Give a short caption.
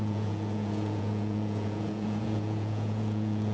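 Steady, loud drone of a BAe Jetstream 31's twin Garrett TPE331 turboprop engines and propellers, heard inside the cabin: a deep hum with evenly spaced overtones over a rushing noise.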